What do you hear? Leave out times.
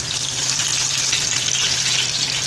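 Batter-coated ripe plantain fritters (pazham pori) deep-frying in hot oil: a steady, crackling sizzle.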